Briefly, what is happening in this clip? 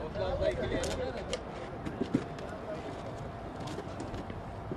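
Open-air ambience at a tape-ball cricket game: distant voices of players over a low steady rumble, with a few short sharp knocks.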